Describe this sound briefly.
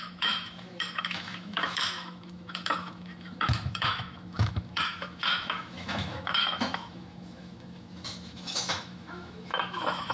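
Metal spoon clinking and tapping against plates and an ice cream tub while ice cream is scooped and served, a dozen or more sharp clinks at an uneven pace, each ringing briefly. A faint steady low hum runs underneath.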